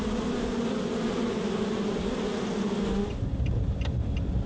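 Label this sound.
honeybees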